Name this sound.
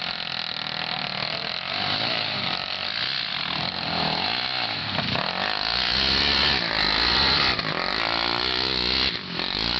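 off-road vehicle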